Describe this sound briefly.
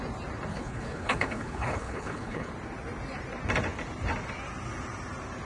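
Hong Kong double-decker tram running along its street tracks: a steady low rumble with a handful of sharp clatters and knocks.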